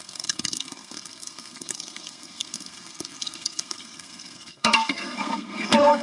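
Spiced onion-and-tomato masala sizzling and crackling in a large metal pot as curd is poured in. About five seconds in it turns suddenly louder as a long metal ladle stirs and scrapes the mixture against the pot.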